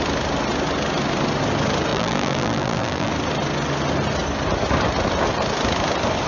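Fire-service rescue helicopter hovering low, its rotor and turbine engine running loud and steady.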